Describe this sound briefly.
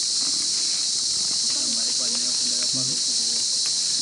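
Steady, high-pitched chorus of rainforest insects.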